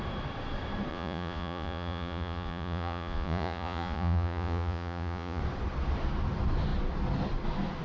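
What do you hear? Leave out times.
Moscow Metro train heard from inside the car while running through the tunnel: a steady rumble of wheels on rail with a faint motor whine and some wheel squeal.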